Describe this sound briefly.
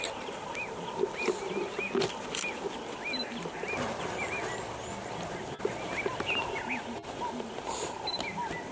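Lions feeding at a buffalo carcass.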